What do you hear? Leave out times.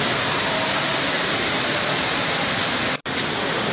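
Steady rush of running water echoing in a cave, broken by two brief dropouts.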